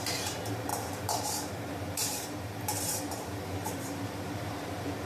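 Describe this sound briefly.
Perforated steel skimmer clinking and scraping against a stainless steel kadai as bread omelette pieces are turned in hot oil, with about ten sharp knocks spread out.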